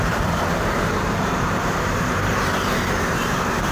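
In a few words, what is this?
bus horn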